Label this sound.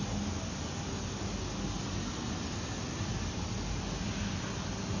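compressed air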